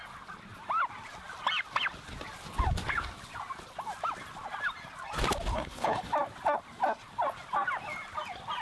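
Flock of domestic turkeys calling: many short, overlapping calls. A loud burst of wing flapping close by comes just before five and a half seconds in.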